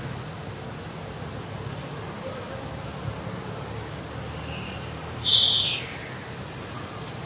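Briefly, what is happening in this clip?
Insects drone steadily at a high pitch, with small scattered chirps.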